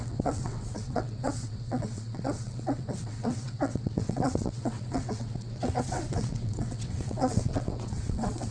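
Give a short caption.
Two-week-old Newfoundland puppies suckling at their mother: a continuous, irregular run of short smacking and squeaking sounds, over a steady low hum.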